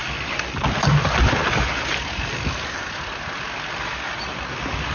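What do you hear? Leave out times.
Mountain bike riding a rough dirt trail: steady tyre rumble and wind on the microphone, with sharp knocks and rattles from the bike over rocks.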